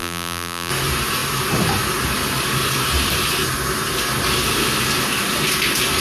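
Tap water running into a bathroom washbasin as hands work in the stream, with a few sharp clicks a little after five and a half seconds in.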